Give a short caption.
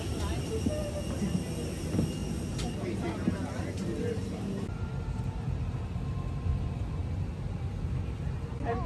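Airliner boarding ambience: a steady low rumble of aircraft and ventilation noise in the jet bridge and cabin.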